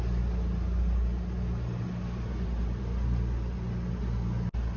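The boat's twin engines running steadily in forward gear as it cruises, a continuous low drone. The sound cuts out for an instant near the end.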